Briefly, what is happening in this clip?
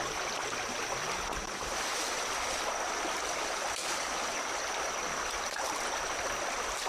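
Shallow stream running over rocks, with scattered sharp knocks and small splashes as stones are lifted and set down in the water. A steady high-pitched tone runs underneath.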